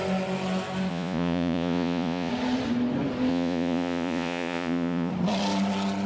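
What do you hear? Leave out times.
Racing car engines revving hard as they accelerate down a sprint strip. The pitch climbs and falls back again and again at the gear changes. The sound jumps abruptly a few times, where separate runs are strung together.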